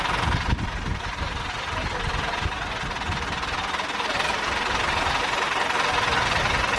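Diesel engine idling steadily, briefly louder about half a second in.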